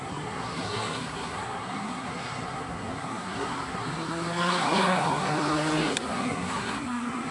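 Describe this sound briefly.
Road traffic.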